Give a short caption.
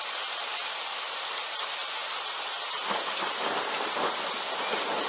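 Steady hiss of rain.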